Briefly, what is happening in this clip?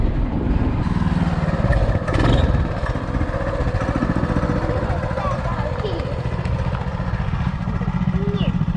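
A go-kart's engine running steadily while the kart is driven, with wind noise on the microphone and children's voices over it.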